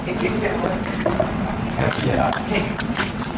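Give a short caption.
Sharp clicks of clay poker chips being handled at the table.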